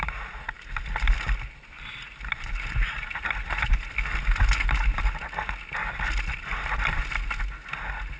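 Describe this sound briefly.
Mountain bike descending rocky dirt singletrack, heard from a helmet camera: wind rumbling on the microphone, tyres rolling and crunching over dirt and rock, and the bike rattling with many sharp clicks and knocks.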